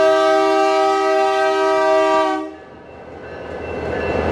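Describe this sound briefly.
Diesel locomotive horn sounding three blasts, a short one, a longer one.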